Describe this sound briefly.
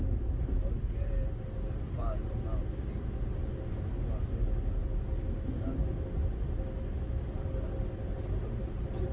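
Steady low rumble of an Amtrak passenger train running at speed, heard from inside the coach.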